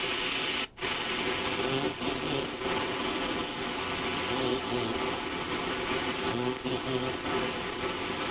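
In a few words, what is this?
radio static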